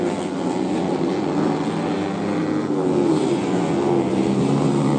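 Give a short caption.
Engines of several stock-class underbone (bebek) motorcycles built for grasstrack racing, revving up and down continuously as they race on a dirt track. Several engine notes overlap, each rising and falling in pitch with throttle and gear changes.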